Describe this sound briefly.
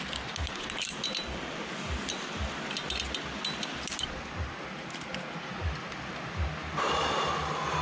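Sharp metal clicks and jingles of sport-climbing gear: carabiners and quickdraws knocking on the harness, in scattered groups, as the climber moves and handles the rope at a quickdraw.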